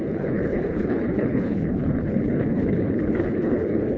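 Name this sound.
longboard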